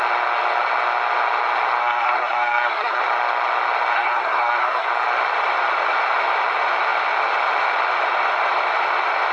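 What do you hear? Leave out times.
Steady static hiss from a CB radio's speaker with the squelch open and no voice on the channel.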